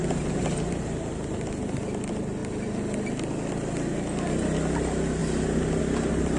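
Motorcycle engine running steadily as the bike rolls slowly along a narrow lane.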